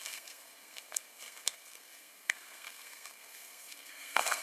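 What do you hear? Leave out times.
Handling noises from working on a small electric motor and hand tools.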